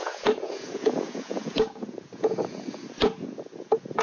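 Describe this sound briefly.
Knife scaling a whole fish: quick, uneven scraping strokes of the blade along the scales.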